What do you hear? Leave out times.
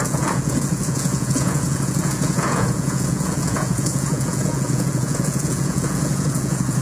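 Fishing boat's inboard engine running steadily under the constant hiss of the boat's water-spray jets spattering onto the sea.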